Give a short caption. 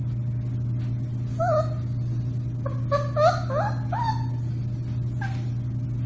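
Four-week-old Alaskan Malamute puppy howling in a series of short, wavering calls that bend up and down in pitch.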